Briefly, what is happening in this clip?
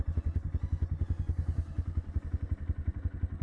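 Dirt bike engine running at low revs, with an even, rapid beat of exhaust pulses as the bike rolls slowly along.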